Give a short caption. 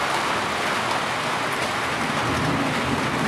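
Steady rain drumming on a corrugated metal roof.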